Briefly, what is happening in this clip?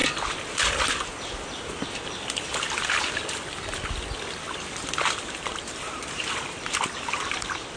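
Hands groping and splashing in shallow muddy water among water plants: irregular wet splashes and sloshes, some sharp and loud, with short quiet gaps between them.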